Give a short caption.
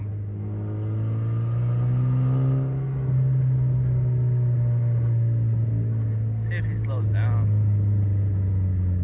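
Turbocharged car engine heard from inside the cabin, pulling through the gears.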